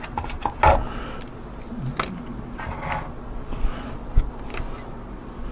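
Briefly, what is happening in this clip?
Handling noise from a computer motherboard being turned over and laid down on a round wooden board: a few light clicks and knocks.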